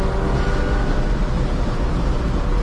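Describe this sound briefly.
R53 Mini Cooper S's supercharged four-cylinder engine heard from inside the cabin under hard acceleration on track, its pitch climbing slowly through each long pull and falling back at a few upshifts.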